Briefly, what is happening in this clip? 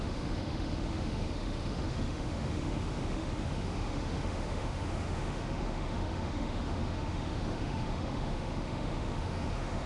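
Ultralight aircraft's engine and propeller droning steadily in level flight, heard from inside the cockpit with rushing air over it.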